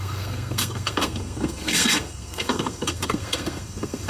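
Sheet-metal parts of a folding Sterno camp stove clicking and knocking as they are fitted together by hand, with one louder scrape about two seconds in.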